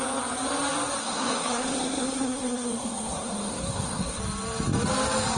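Blade quadcopter's electric motors and propellers buzzing in flight, the pitch wavering up and down with the throttle. A few low thumps come near the end.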